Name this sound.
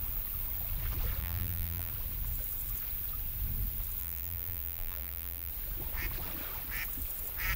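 duck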